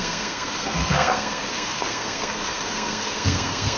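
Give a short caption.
Chopped onions and garlic sizzling in hot oil in a steel kadhai: a steady frying hiss.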